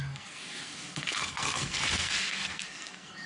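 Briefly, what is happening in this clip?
Hands working potting mix and washed sand together in a plastic bucket: gritty rustling and scraping in irregular bursts.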